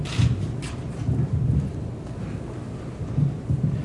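Handheld microphone being passed and gripped: handling noise, a low rumble and rustle with two short knocks in the first second.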